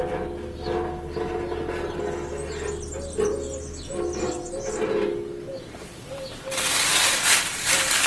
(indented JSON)
{
  "title": "Via Porta della Croce, Serra De Conti AN, Italia - Wheelbarrow Resonance",
  "date": "2018-05-26 15:30:00",
  "description": "You can hear nice sounds obtained by falling leaves on a wheelbarrow and the results are quite interesting.\n(binaural: DPA into ZOOM H6)",
  "latitude": "43.54",
  "longitude": "13.04",
  "altitude": "208",
  "timezone": "Europe/Rome"
}